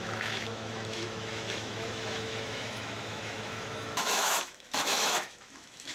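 A steady engine hum, then, about four seconds in, a plastic snow shovel scraping three times over a layer of volcanic ash and lapilli on asphalt.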